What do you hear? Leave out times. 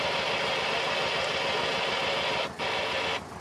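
A boat engine idling with a steady low pulse, under a loud hiss that cuts in and out abruptly several times.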